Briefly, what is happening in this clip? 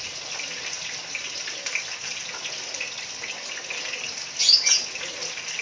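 Gas stove burner hissing steadily under a wok.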